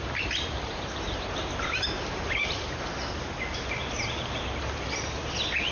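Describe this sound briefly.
Bali starling giving short, sharp calls, about a dozen spaced irregularly, over a steady high-pitched hum.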